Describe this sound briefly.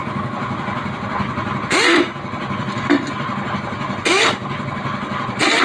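Power spoke-nipple driver whirring in short, rapid bursts as spokes are run into a motorcycle wheel rim.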